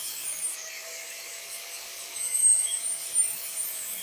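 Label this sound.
angle grinder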